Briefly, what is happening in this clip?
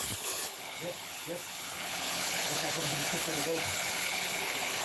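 A handheld power tool run against a metal part of a water-pump motor, cleaning it, in long steady runs.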